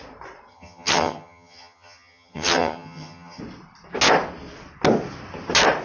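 Cricket bat striking a cricket ball hung on a string, one sharp knock about every second and a half, four in all, with a lighter click between the last two.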